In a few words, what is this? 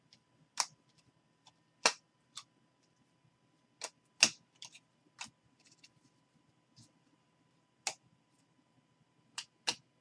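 trading cards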